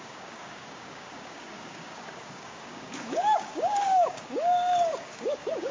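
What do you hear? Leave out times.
Steady rush of a flowing river.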